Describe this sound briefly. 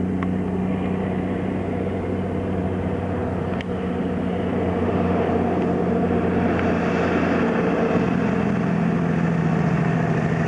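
Heavy diesel logging trucks, loaded with logs, driving past one after another: steady engine note with tyre and road noise. The sound changes abruptly a few times as it switches from one truck to the next.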